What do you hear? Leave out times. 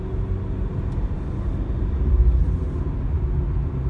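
Steady road and engine rumble of a car driving, heard from inside the cabin.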